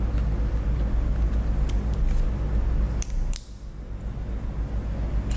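Handling clicks of an HTC Desire S smartphone's plastic bottom back cover being fitted over the battery and SIM compartment and snapped shut. Two sharp clicks come a little past the middle, and a brief scraping rustle follows near the end, over a steady low hum.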